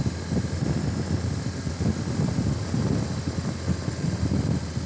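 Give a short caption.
Vehicle driving: engine and road noise as an uneven low rumble.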